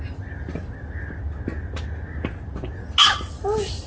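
French bulldog puppy giving one short, loud bark about three seconds in, followed by a brief whine.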